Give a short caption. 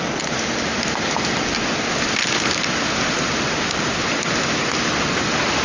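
Heavy rain pouring down in a steady hiss.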